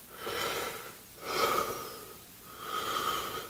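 A man's faint, heavy breathing through the mouth, four breaths about a second apart, as he copes with the burn of a Carolina Reaper pepper he has just eaten.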